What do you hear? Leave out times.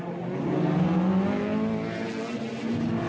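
Race car engines revving hard as cars drive past one after another on a street circuit, the pitch climbing and falling repeatedly with throttle and gear changes.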